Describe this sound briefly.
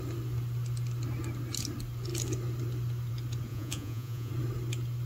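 Small metal clicks of jewelry crimping pliers closing on a wire wrap, squeezing the cut wire ends flat, about five sharp clicks at uneven intervals over a steady low hum.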